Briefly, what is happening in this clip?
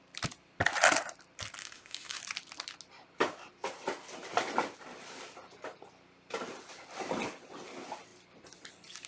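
Plastic wrap on a sealed trading-card box crinkling and tearing as gloved hands strip it off. It comes in irregular bursts with short pauses, and there are a few light clicks from the box and its foil packs being handled.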